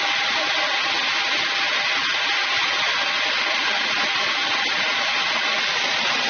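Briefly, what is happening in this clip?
Double-blade angle sawmill cutting through a log: a steady, dense sawing noise of blade in wood, with the saw motor running underneath.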